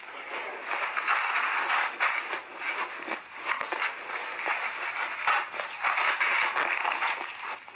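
Soft refrozen shaved ice crunching and crackling as it is squeezed into clumps by gloved hands and bitten, a dense run of small crisp crackles that swells and eases in waves.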